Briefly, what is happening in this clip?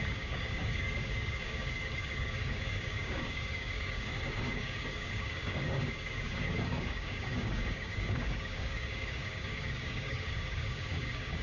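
1915 Orenstein & Koppel steam tram locomotive running slowly along the track: a steady, uneven rumble of wheels on rail, with a steady high-pitched tone on top and a few faint knocks.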